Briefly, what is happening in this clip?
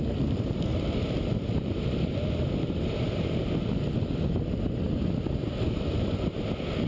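Hard plastic wheels of a Big Wheel tricycle rolling fast on asphalt: a loud, steady, low rumble.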